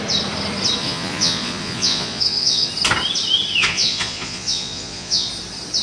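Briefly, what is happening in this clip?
Rainforest birds chirping in quick, repeated high calls over a steady outdoor hiss, with a few sharp knocks.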